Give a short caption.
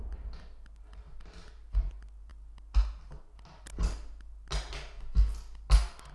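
Plastic Lego pieces being handled and pressed together: irregular clicks, taps and dull knocks, with short rustles between them.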